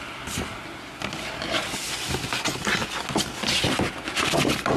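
Paper gift bag and tissue paper rustling and crinkling as a present is pulled out: quick, irregular crackles that start about a second in and get busier toward the end.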